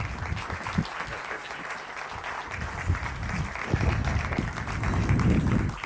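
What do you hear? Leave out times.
Audience applauding steadily, with a few low thumps mixed in.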